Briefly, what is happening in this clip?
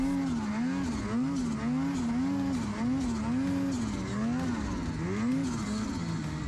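Ski-Doo Summit 850's two-stroke engine running at high revs.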